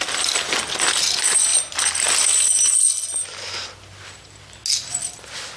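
A handful of steel bolts and clip nuts tipped out onto a concrete floor, clinking and jingling for about three seconds, with one more clink about five seconds in.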